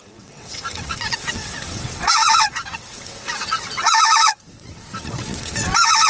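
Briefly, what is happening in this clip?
Specklebelly (greater white-fronted) geese calling.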